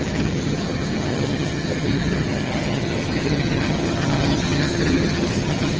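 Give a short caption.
Freight train of boxcars and a covered hopper rolling steadily past close by: a continuous rumble and clatter of steel wheels over the rail joints, with a faint thin squeal from the wheels.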